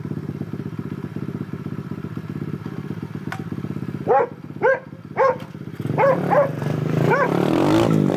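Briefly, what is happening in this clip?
Exhaust of a 125cc Lifan single-cylinder four-stroke pit bike engine with a deep note: idling steadily.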